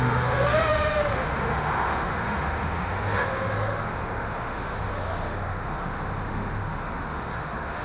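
Racing quadcopter's brushless motors and propellers whining in flight, the pitch rising and falling several times as the throttle changes, over a low steady hum.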